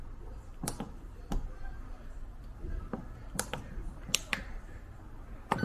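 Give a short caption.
Ninja Foodi Max Dual Zone air fryer being set.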